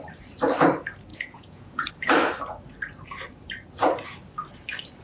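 A man's sharp, stifled breaths through a hand held over his mouth, about one every one and a half seconds, with small wet clicks between them. The sound cuts off to silence near the end.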